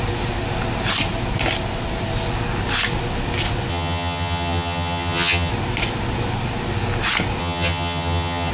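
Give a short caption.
Trading cards being handled and flipped through one at a time.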